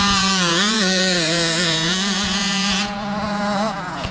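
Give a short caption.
Two-stroke motocross bikes racing past, engines revving high and falling back as the riders work the throttle and shift gears. The pitch drops, climbs and holds several times.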